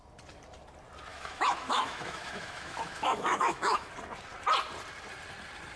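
Pug puppy yapping in short, sharp barks: two about one and a half seconds in, a quick run of four around three and a half seconds in, and one more near five seconds, over a steady hiss.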